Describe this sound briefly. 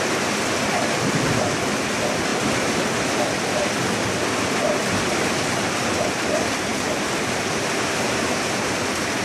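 Steady rain falling on garden foliage, an even hiss with no break.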